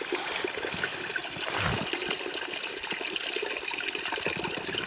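River water trickling and flowing steadily, with a soft low thump about two seconds in.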